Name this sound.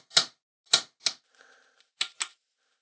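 hammer and punch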